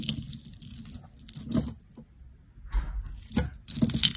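Silver-tone metal chain necklace with coin-style medallion charms clinking and jingling as it is handled, in short bursts with a brief pause in the middle.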